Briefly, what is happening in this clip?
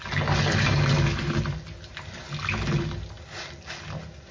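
A large sponge squeezed and wrung by hand in a sink of soapy water.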